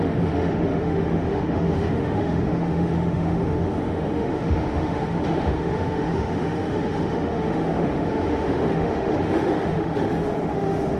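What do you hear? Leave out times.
R160 New York City subway car running through a tunnel, heard from inside the car: a steady loud rumble of steel wheels on the rails and the car body rattling.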